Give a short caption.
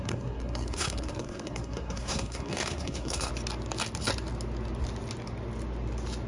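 Foil wrapper of a football trading-card pack being torn open by hand, with irregular crinkles and rips, over a steady low hum.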